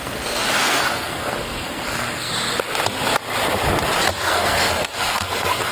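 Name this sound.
ice skates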